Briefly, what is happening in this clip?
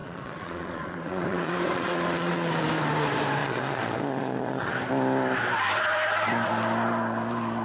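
Peugeot 106 XSi's four-cylinder petrol engine driven hard on a track course: revs climb, drop at each gear change and climb again.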